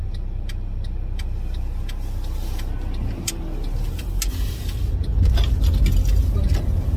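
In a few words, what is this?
car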